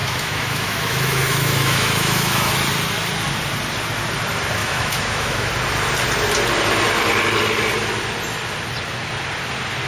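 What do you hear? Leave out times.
Street traffic: motor vehicles passing close by with a steady rumble that swells and fades a few times.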